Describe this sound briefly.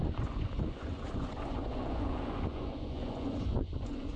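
Mountain bike descending a dirt singletrack: knobby tyres rolling over dirt and leaves, with the bike rattling and knocking over bumps and wind buffeting the microphone.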